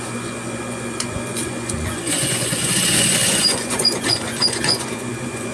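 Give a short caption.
Industrial lockstitch sewing machine stitching a velcro strip onto an apron strap.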